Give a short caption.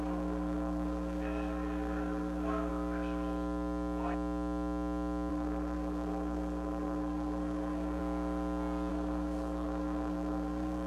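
Steady electrical mains hum, a constant low buzz with many overtones.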